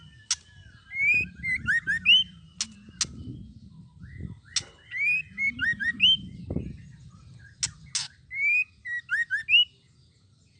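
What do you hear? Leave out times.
White-rumped shama calling in short repeated phrases of rising and falling whistled notes, broken by sharp clicking chatter (the 'ketrekan' call).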